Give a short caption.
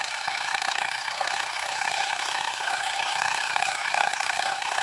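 Ford 6610 tractor's four-cylinder diesel engine running steadily.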